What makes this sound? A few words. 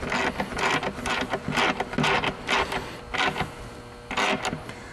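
wrench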